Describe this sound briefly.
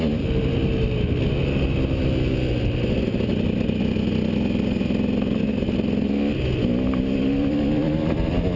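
KTM 250 SX two-stroke single-cylinder motocross engine under way, its pitch climbing and falling repeatedly as the throttle is opened and closed.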